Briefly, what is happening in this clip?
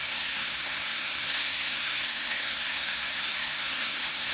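Oil-coated, seasoned fajita vegetables sizzling steadily on a hot griddle set to about 350°F.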